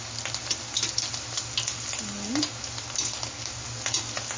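Alamang (tiny shrimp) patties frying in hot oil in an aluminium wok, crackling and popping irregularly, while a utensil stirs and pushes them around the pan. A steady low hum runs underneath.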